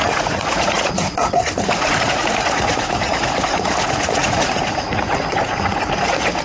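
Wooden spoon stirring a wet, sloppy wholemeal batter in a stainless steel bowl: continuous, rhythmic scraping against the bowl, with a few sharper clicks of the spoon on the steel about one and a half and four and a half seconds in.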